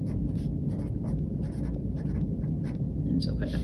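Felt-tip marker writing on lined spiral-notebook paper: a run of short scratchy strokes as the words are written out.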